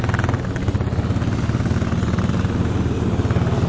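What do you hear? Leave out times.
Utility ATV engine running at varying revs as the quad slides and spins on snowy ice.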